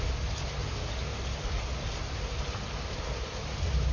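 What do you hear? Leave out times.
Moderate rain falling steadily, heard as an even hiss.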